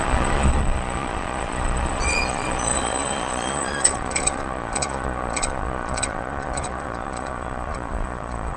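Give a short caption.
Freight train rumbling by, the low roar of its wheels and cars rolling on the rails.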